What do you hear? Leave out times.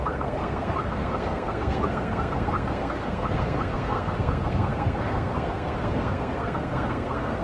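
A siren in a fast yelp.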